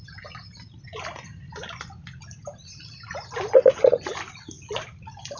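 Water sloshing and dripping at the water's edge, with a quick run of three or four loud, short splashing slaps about three and a half seconds in.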